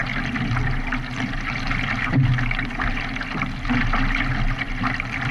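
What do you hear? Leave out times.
Water splashing and trickling as a K1 racing kayak is paddled, paddle blades dipping and water running along the hull.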